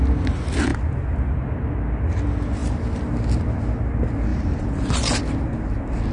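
Handling sounds from hand work on a brush cutter: two brief sharp scrapes, the louder and longer one about four and a half seconds in, over a steady low rumble. The engine is not running.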